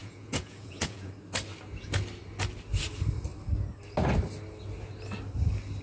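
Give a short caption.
Gloved hands digging in loose garden soil.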